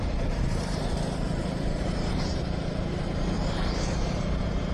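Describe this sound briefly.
Motorcycle engine running steadily at cruising speed, with a low rumble of wind and road noise.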